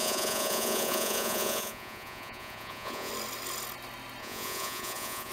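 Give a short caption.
Freshly sharpened skew chisel cutting a spinning wood pen blank on a JET lathe.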